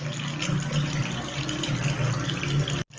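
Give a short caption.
Water running steadily from a faucet's aerated spout into a ceramic washbasin, a continuous splashing rush.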